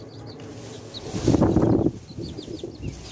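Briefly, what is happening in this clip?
Chicks and ducklings peeping in many short, high chirps, over a steady low background hiss.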